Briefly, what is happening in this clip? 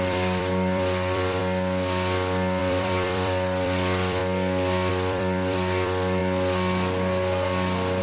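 A live electric bass and drum kit playing loud, with the bass holding a heavy, distorted drone over cymbals and drums.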